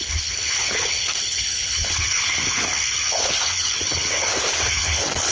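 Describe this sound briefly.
Night insects chirring in a steady high-pitched chorus, with irregular rustling of leaves and brush as someone walks through dense undergrowth.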